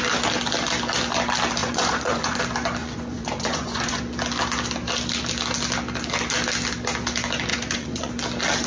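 Crinkling plastic wrapping as a block of air-dry clay is handled and opened to pull out a piece: an irregular run of small crackles throughout.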